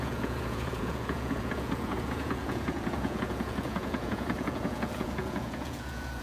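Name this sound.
bulldozer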